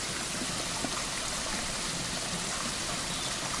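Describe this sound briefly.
Steady rushing hiss of running water, even in level throughout.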